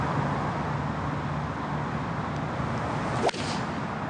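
A golf iron swung on the tee and striking the ball: a brief swish ending in one sharp, loud crack of impact about three and a half seconds in.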